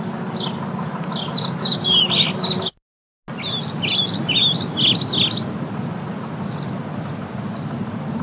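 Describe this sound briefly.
Small birds chirping in quick bursts of high, falling notes, several times over a steady low background rumble.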